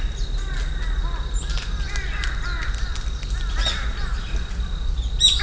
사려니숲 Saryeoni Forest (#2)
사려니숲 Saryeoni Forest is located on the middle slopes of Halla Mountain. Jeju Island is a volcanic artifact, and lava fields are to be easily found. This coverage of special lava geology, as well as the fact that it is an island, gives Jeju a special ecological character. In the mid-ground of this recording are heard the mountain crows...their caws echo among the forest (...there were many trees of a good age and size here as is hard to find in other parts of Korea)...in the foreground the activity of many smaller forest birds...wingbeats...background; the curse of Jeju Island is the inescapable noise of the tourism industry...aircraft, tour buses, etc...
Jeju-si, Jeju-do, South Korea, October 2018